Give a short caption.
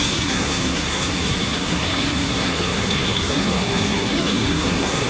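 Water rushing and gurgling along a narrow stream channel.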